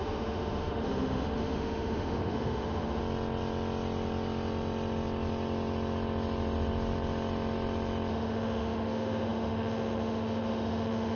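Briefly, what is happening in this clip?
Spray gun hissing steadily while spraying epoxy primer, over a steady machine hum.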